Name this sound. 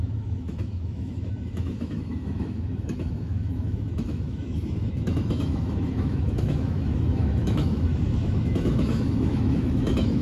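freight train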